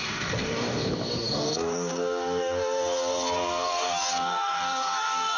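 Snowmobile engine running under way, rough at first, then settling into a steady hum that rises slightly in pitch about four seconds in.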